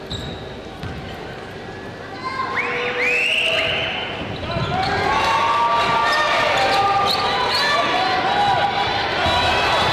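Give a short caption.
Gymnasium game sound.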